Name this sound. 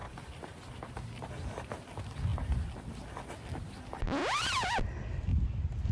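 bird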